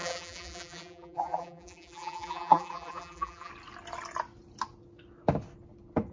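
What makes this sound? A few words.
pouring liquid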